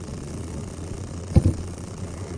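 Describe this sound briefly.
A few light knocks and taps over a steady low hum.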